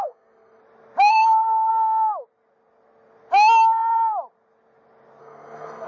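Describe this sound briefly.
A man screaming.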